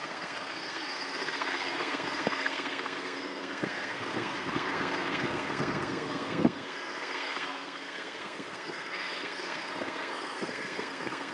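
Sikorsky S-58T turbine helicopter flying overhead with a sling load, its rotor and engines making a steady drone. There is a single short knock about two-thirds of the way through.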